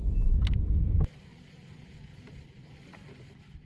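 Wind rumbling on the microphone with a couple of sharp clicks. It cuts off suddenly about a second in, giving way to quiet open-air background with a few faint ticks.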